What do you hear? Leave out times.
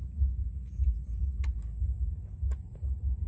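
Wind buffeting an outdoor microphone, a fluctuating low rumble, with a few scattered sharp clicks.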